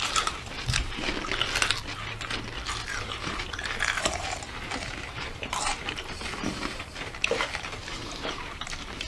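Several people biting into and chewing crunchy pickles, many crisp irregular crunches over a low steady hum, starting after a moment of silence.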